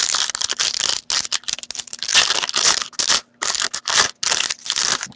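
Wrapper of a hockey card pack crinkling and tearing as it is pulled open by hand: a rapid, irregular run of crackles and rustles that stops just before the end.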